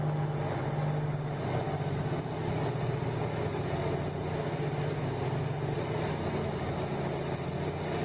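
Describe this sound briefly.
Diamond Z 1260 tub grinder running under load while grinding cotton bales: a loud, steady drone from its diesel power unit with the rushing noise of the grinding mill.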